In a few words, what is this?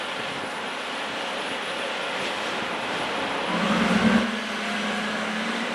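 construction machinery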